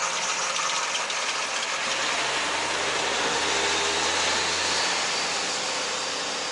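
Mercedes-Benz Unimog's diesel engine running steadily after being started.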